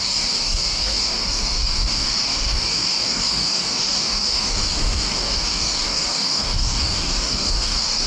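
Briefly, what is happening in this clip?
Steady, high-pitched, unbroken buzz of a cicada chorus in the pines, with low wind rumble on the microphone.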